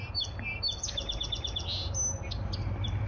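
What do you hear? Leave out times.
A bird calling.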